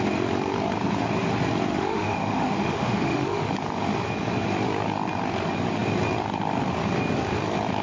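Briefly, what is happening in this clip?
Several motorcycle engines running hard and revving as the bikes circle inside a steel-mesh globe of death, the engine note rising and falling continuously.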